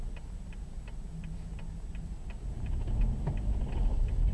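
Car turn-signal indicator clicking steadily, about three clicks a second, over low engine and road rumble inside the cabin; the rumble grows louder about two and a half seconds in.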